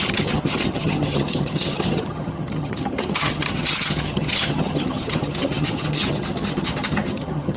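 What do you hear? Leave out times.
Knife cutting through the crisp, flaky phyllo layers of a baked baklava.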